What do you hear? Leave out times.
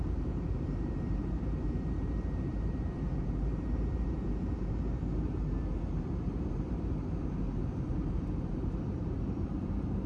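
Airbus A321 in flight, heard from inside the cabin: a steady, loud drone of the jet engines and airflow, heaviest in the low rumble.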